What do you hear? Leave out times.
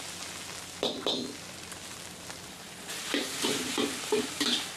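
Eggs sizzling in a wok over a high flame, while a metal spatula scrapes and knocks against the wok with many quick clicks as they are stirred.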